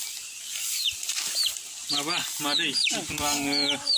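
A young chicken peeping over and over: short, high chirps that fall in pitch, one or two a second.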